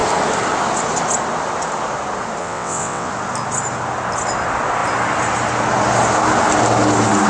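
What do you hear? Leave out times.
Outdoor ambience.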